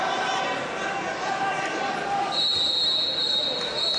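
Spectator voices and shouting fill the gym. About two and a half seconds in, a high, steady whistle starts and is held for well over a second, standing out above the crowd as a wrestler is taken down.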